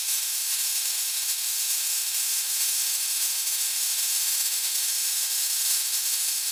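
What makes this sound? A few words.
electrical discharge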